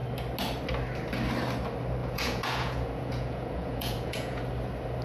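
A few short sharp clicks as a V-Guard VSDI 50 voltage stabilizer is switched on, the loudest about two and a half seconds in, over a faint steady low hum.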